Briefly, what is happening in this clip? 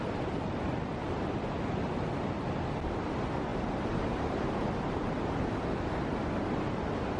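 Rushing water of a fast mountain stream tumbling over rocks: a loud, steady rush that does not let up.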